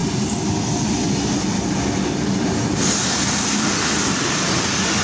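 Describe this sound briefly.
Passenger train passing close by: a steady low drone with wheels and coaches running over the track.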